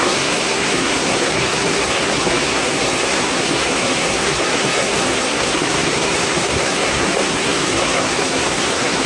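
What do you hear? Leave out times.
Shallow mountain stream running over rocks and small cascades: a steady, even rush of water.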